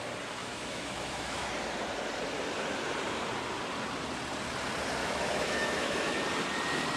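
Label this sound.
background noise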